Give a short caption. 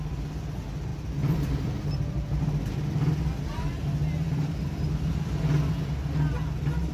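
A motorcycle engine idling with a steady, even low hum.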